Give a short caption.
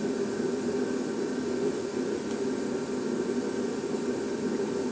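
Torpedo heater (forced-air shop heater) running with a steady, even noise.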